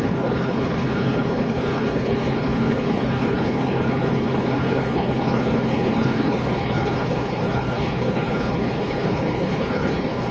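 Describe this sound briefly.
Jet engines of an Airbus KC-30M tanker running steadily at low power, with a faint repeating beep on and off like a vehicle's reversing alarm.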